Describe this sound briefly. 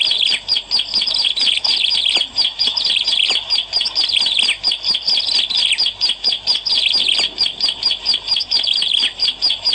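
Ciblek alang-alang (a prinia) singing an unbroken stream of fast, high chirps.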